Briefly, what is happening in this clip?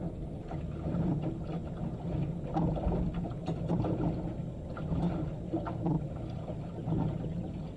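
Water lapping and slapping against the hull of a slow-moving boat.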